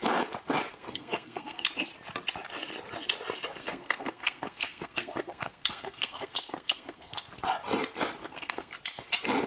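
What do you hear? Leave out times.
Noodles slurped and chewed close to the microphone.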